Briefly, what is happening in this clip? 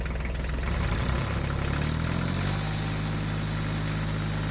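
A tractor engine running, its pitch stepping up and down several times as if revved and eased off.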